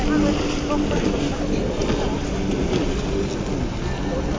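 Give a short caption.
Steady low rumble of a boat's motor and wind over open sea water, with people's voices talking indistinctly in the background.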